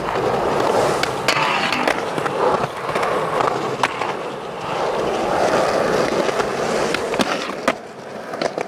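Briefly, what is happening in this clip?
Skateboard wheels rolling over concrete, a steady gritty rumble broken by many sharp clacks of the board hitting the ground.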